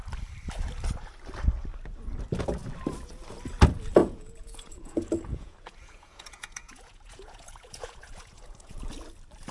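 Fishing gear and a landing net being handled in a small boat while a hooked golden perch is played to the boat: scattered knocks, clicks and rattles, the sharpest single knock a little over three and a half seconds in.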